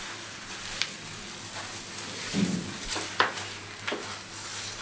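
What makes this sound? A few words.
crackling hiss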